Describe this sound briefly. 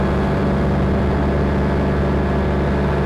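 Ultralight aircraft's engine and propeller running steadily in flight, recorded on board.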